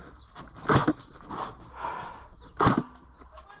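ICS CXP-APE electric airsoft rifle firing two single shots, sharp short cracks about two seconds apart.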